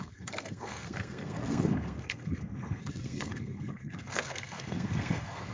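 Wind buffeting the microphone aboard a boat at sea, with sea noise: an uneven low rumble broken by sharp crackles, loudest about one and a half seconds in.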